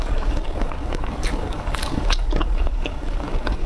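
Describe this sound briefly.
Close-miked eating of soft chocolate-glazed mousse cake: wet chewing and mouth clicks, with a metal spoon scraping and tapping as it cuts the cake on the cardboard board. Many irregular sharp clicks ride over a steady low hum.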